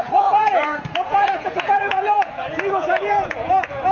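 Voices shouting and calling across a soccer field, overlapping and not clearly worded, with several short sharp knocks among them.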